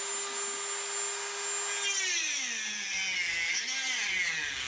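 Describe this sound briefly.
Dremel rotary tool spinning up and trimming the plastic wall of an RC car's receiver box. Its high motor whine drops in pitch each time the bit bites into the plastic and climbs back when it eases off, many times over.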